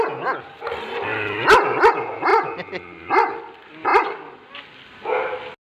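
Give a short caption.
Golden retriever yipping and whining in a quick run of short, high calls.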